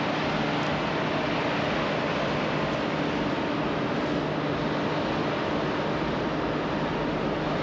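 New Holland CR combine harvester running steadily while threshing chia: an even rush of machine noise with a constant low hum, unchanging in level.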